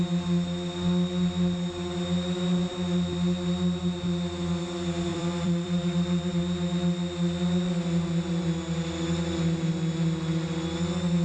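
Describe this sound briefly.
A 3DR X8 coaxial octocopter's electric motors and propellers whirring steadily while it hovers, heard close up from on board. The pitch holds nearly constant.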